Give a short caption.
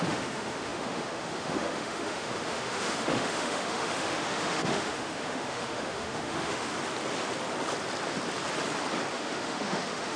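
Powerboat engines running hard through breaking surf and choppy water.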